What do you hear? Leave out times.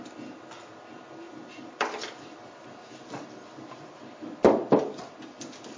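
Plastic clicks and knocks from handling a three-stage water filter housing and fitting cartridge clip brackets to its plastic mounting bracket.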